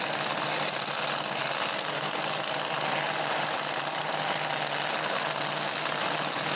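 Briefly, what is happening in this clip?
Drag racing engines idling with a rough, clattering run, steady throughout.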